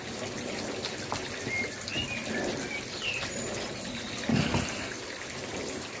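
Garden ambience: a steady background hiss with a few short, high bird chirps, and a couple of low thumps a little after halfway.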